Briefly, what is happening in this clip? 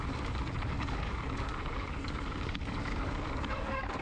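Mountain bike riding down a dirt forest trail: steady loud rush of tyres on dirt and rock and wind on the mount-mounted microphone.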